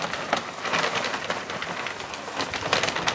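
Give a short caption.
Dry dog kibble pouring out of a foil bag onto a concrete floor, a dense stream of many small hits that goes on steadily.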